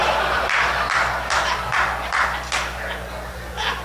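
Six slow, evenly spaced hand claps, about two and a half a second, growing fainter, over a steady low hum.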